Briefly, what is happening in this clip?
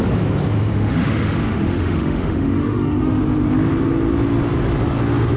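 Red Honda dirt bike's single-cylinder engine running under the rider, its pitch rising and falling with the throttle, with wind rushing over the helmet-mounted microphone.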